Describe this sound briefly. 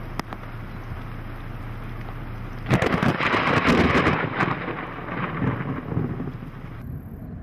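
Thunderstorm: heavy rain rushing steadily, broken by sudden thunderclaps and rumbles.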